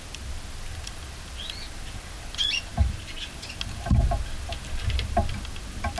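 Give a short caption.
Cockatiels feeding at a seed dish close to the microphone.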